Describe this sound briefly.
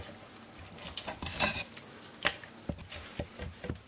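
Kitchen knife cutting and scraping fish liver and stomach on a wooden cutting board: the blade taps the board again and again, with scraping strokes between.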